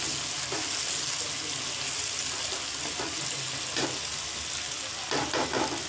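Chicken pieces sizzling in oil in a karahi, stirred with a spatula. Sharp clicks of the spatula against the pan come from about three and a half seconds in and cluster near the end.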